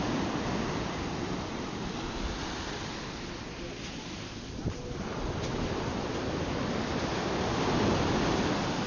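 Sea surf breaking and washing up a sandy beach, the wash swelling and easing, loudest a little past the middle of the stretch.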